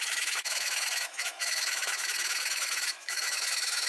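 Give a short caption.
A saw cutting into the wooden shoulder of a cricket bat held in a vise, around the broken handle.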